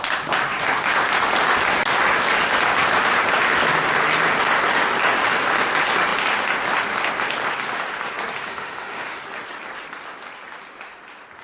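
Applause from a crowd, many hands clapping. It starts suddenly, holds for a few seconds and then fades out slowly to silence.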